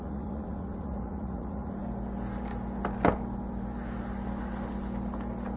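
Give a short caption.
Steady low hum of a running motor or appliance.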